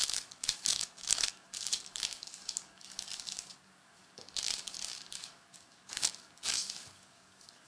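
Foil trading-card pack wrapper being torn open and crinkled by hand, in a run of short sharp rustles with a few more spaced out later.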